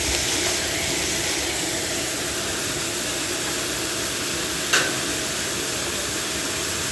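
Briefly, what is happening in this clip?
Steady outdoor background hiss and low hum with a few faint clicks.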